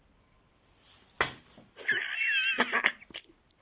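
Kittens play-fighting: a short, sharp spit-like burst about one and a half seconds in, then a high, wavering squeal lasting about a second.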